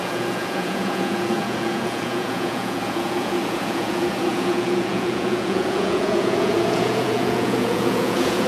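MTR Airport Express electric train pulling out of the station and gathering speed: a steady hum with several held tones, and a whine that rises slowly in pitch in the second half as it accelerates away.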